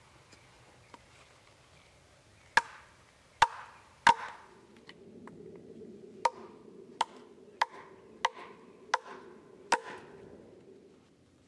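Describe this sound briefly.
Sharp wooden knocks of batoning: a knife struck through short sticks with a wooden baton against a log to split kindling.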